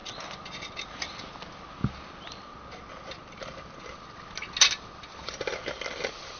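Small twig fire crackling in the base of a camp kettle, with scattered light clicks and one sharper knock about four and a half seconds in, over a faint steady high hum.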